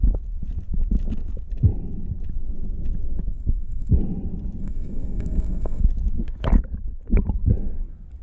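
Underwater water noise on an action camera in its waterproof housing: a low rumble with gurgling surges of moving water, then a few sharp clicks and knocks in the second half, quieter near the end.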